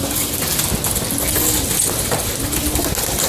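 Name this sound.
pigeon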